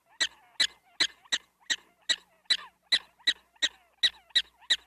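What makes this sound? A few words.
prairie dog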